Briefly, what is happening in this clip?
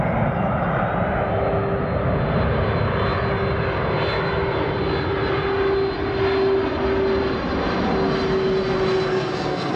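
Airliner on final approach to land, passing low overhead.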